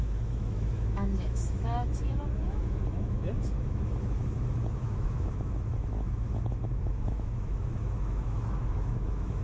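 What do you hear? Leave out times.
Steady low engine and tyre rumble of a car being driven, heard from inside the cabin.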